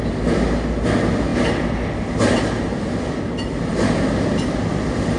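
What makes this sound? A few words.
machinery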